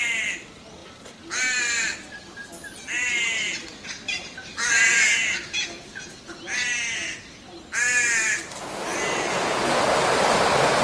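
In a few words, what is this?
crow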